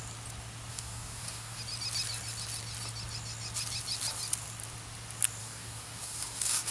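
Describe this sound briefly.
Field ambience: a faint high insect chirp repeating steadily.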